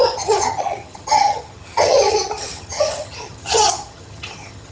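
A young child's high-pitched laughter, in several short bursts with brief pauses between them.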